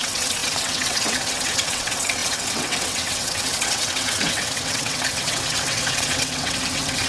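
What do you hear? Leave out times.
Bone-in beef short ribs deep-frying in a pot of hot oil: a steady, dense sizzle with fine crackling.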